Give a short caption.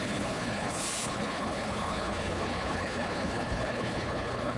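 Class 66 diesel-electric freight locomotive, its EMD two-stroke diesel under power as it pulls away with a container train. Its whine rises slowly as it gathers speed while the container wagons roll past, and two short high hisses come later on.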